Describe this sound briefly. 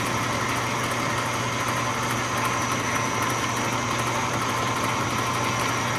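Metal lathe running steadily under power, its motor and belt drive giving a constant hum with a high whine, while a threading pass is cut on a steel drill-rod screw.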